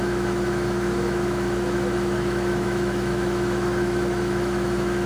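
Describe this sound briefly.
Kitchen refrigerator's compressor running with a steady, unchanging hum.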